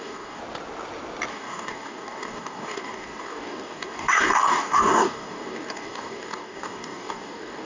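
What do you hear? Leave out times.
Puppy barking in short, high-pitched barks.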